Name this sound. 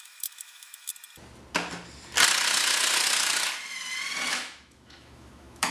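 power tool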